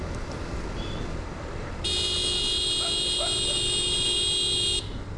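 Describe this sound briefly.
Continuous engine and road noise of a TVS Apache RTR 160 4V motorcycle being ridden in traffic. A vehicle horn sounds several times.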